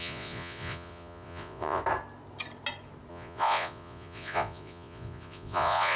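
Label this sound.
wok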